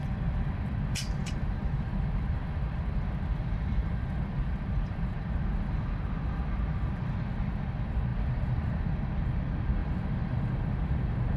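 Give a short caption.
Strong wind buffeting the microphone over the steady rumble of a train passing on nearby tracks.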